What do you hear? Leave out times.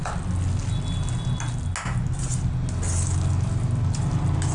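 Spoon stirring thick, wet handvo batter of wheat flour and grated potato in a stainless steel bowl: wet squelching, with a few sharp clinks of the spoon against the bowl, over a steady low hum.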